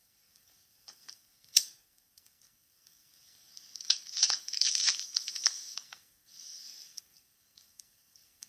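A lighter clicked once, then its flame held to a smoke: a couple of seconds of crackling over a hiss as it is lit and drawn on, followed by a short hiss.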